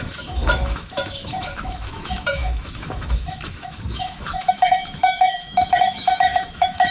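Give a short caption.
Cowbells clanking irregularly as a herd of dairy cows walks out to pasture.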